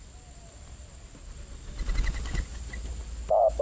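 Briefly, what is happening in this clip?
Spotted doves cooing.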